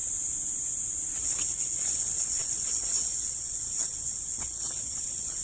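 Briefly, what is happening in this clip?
Insect chorus, a steady shrill drone with no break.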